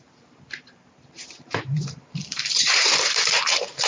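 Card pack wrapper being torn open and crinkled, a dense crackle in the second half, after a few light taps of cards being set down.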